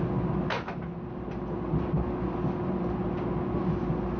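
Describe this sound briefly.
Inside a Mugunghwa passenger train carriage while it runs.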